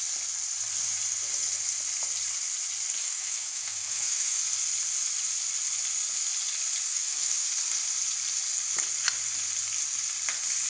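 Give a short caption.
Potato wedges frying in hot oil in a kadai, a steady sizzle just after they were put into the oil.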